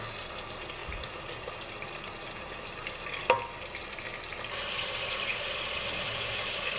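Shank meat sizzling in hot oil in a pressure cooker: a steady frying hiss that grows a little louder about four and a half seconds in, with a single sharp clink a little before.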